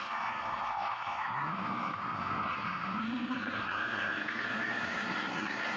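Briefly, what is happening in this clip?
BMW 3 Series Compact drift car sliding through a run.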